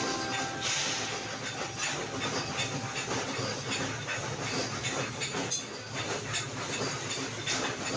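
Workshop din of metalworking machinery: a continuous dense clatter of rapid knocks with hiss, cutting off abruptly near the end.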